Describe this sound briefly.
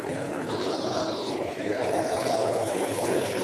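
Engines of a pack of factory stock race cars running laps around a dirt oval, a steady blended engine noise, with indistinct spectator voices mixed in.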